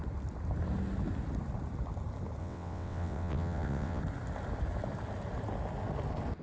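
Strong wind buffeting the microphone in a dense low rumble, with one sharp click about three seconds in. The sound drops abruptly to a quieter wind near the end.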